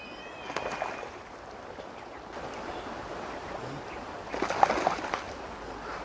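Outdoor ambience: a steady hiss like running water, with a few bird chirps in the first second and a cluster of rustling, scraping noises about five seconds in.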